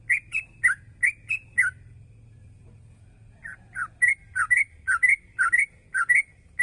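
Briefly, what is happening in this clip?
Yellow-vented bulbul (trucukan) singing.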